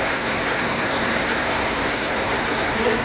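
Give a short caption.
A small waterfall pouring down rock ledges into a shallow pool: a steady rush of falling and splashing water.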